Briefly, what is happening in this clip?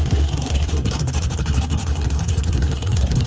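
Car engine running at idle close by, a loud, deep, steady rumble.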